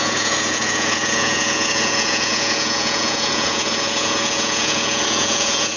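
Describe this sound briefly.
Large band saw running and cutting through a piece of timber, a steady whir with the hiss of the blade in the wood.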